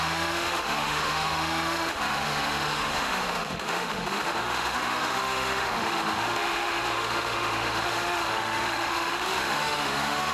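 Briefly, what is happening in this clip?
Engine of a small open-wheel race car, heard from onboard, revving up under acceleration and dropping off sharply, over and over, as the car accelerates, shifts and slows for corners and cones.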